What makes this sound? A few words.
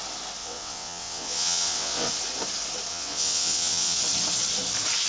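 frying fish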